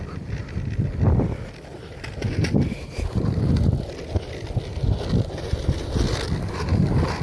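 RipStik caster board's wheels rolling fast on a concrete parking-garage deck: a low rumble that rises and falls irregularly, with wind buffeting the microphone.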